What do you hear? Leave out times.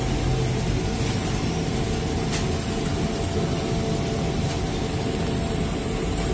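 Semi-automatic flatbread production line running: chain-driven conveyor and dough rollers making a steady mechanical rumble with a constant hum, and occasional faint clicks.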